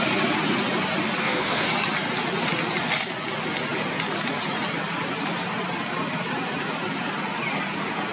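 Steady outdoor background noise with a faint low hum and a high hiss, broken once by a sharp click or snap about two and a half seconds in.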